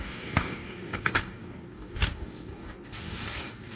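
Plastic CD jewel case being handled and opened: four short, sharp plastic clicks in the first two and a half seconds, over faint handling noise.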